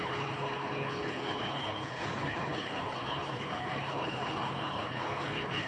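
USMC C-130 Hercules with four turboprop engines flying toward the listener, the engines droning steadily.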